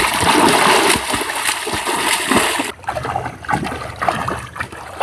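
Water splashing and sloshing as a person swims through a pond with their head above the water, made up of many short splashes from the strokes. The splashing gets quieter and sparser about three seconds in.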